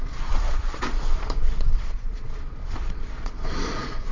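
Trading cards being handled and flipped through: soft rustling and light taps of card stock, with a brief louder rustle about three and a half seconds in.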